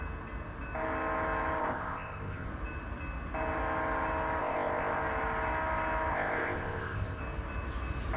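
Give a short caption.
BNSF diesel locomotive's air horn sounding a chord of several tones in four blasts, the third the longest, as the train approaches a grade crossing.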